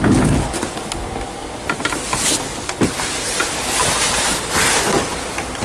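Handling noise from a moving phone camera: a low thump about half a second in, then light clicks and knocks and short rustles of fabric, such as a curtain being pushed aside.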